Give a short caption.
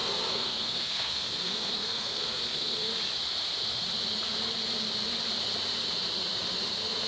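Steady hiss of rain falling through the forest.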